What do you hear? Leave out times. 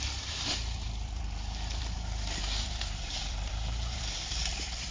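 A vehicle engine running steadily at low speed, with dry sugarcane stalks rustling and crackling as they are shifted about.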